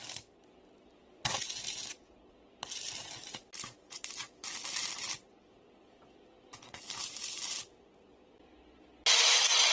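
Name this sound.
arc welder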